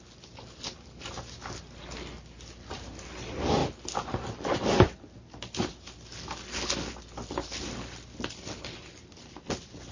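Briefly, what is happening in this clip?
Hand in a thin plastic glove tossing and kneading fresh winged spindle-tree leaves through thick red-pepper paste in a plastic bowl: wet rustling and crinkling of leaves and glove. A few separate taps come first.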